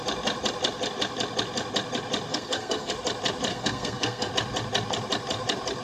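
Electric sewing machine running steadily, stitching a zig-zag rolled hem along a saree's edge. The needle strokes tick in a fast, even rhythm over the motor's hum.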